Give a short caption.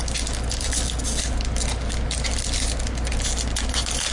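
Foil wrapper of a trading-card pack being torn open and crinkled between the fingers: a steady run of small crackles and rips.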